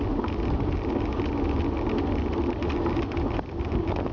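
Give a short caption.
Wind rumbling on the microphone of a moving bicycle.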